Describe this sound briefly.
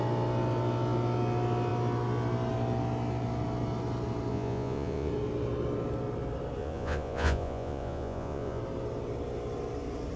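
Pool pump motor running with a steady electric hum.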